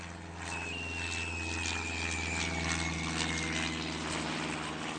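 Propeller airplane engine droning, with a thin high whine that slowly falls in pitch over about three seconds, the sound swelling and then easing as the plane flies by.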